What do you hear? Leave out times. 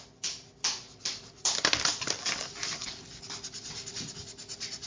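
Felt-tip marker scratching across colouring-book paper as a pink bow is filled in.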